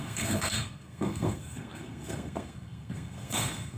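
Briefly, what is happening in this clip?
Small metal parts clicking and clinking as they are handled, in scattered short knocks.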